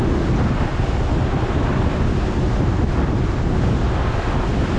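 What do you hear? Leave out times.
Small boat running at speed through swell: wind buffeting the microphone over rushing, splashing water.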